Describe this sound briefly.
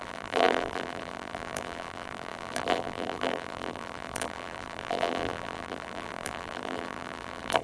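A dozen or so quiet computer-mouse clicks at irregular intervals, some of them softer and more drawn out, like the mouse being rubbed or shifted on its pad.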